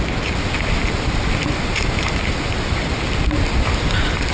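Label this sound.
ambient noise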